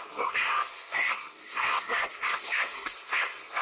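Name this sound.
dog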